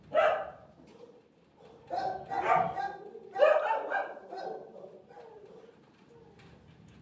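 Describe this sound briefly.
Dogs barking in short bouts.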